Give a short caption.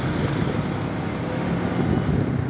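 Motor scooter running steadily while being ridden, its engine hum mixed with road noise, heard from the rider's seat.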